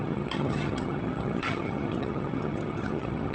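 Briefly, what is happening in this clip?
Metal spoons and forks clicking and scraping against a plastic plate while pasta is eaten.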